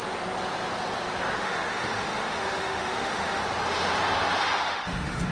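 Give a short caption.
Highway traffic.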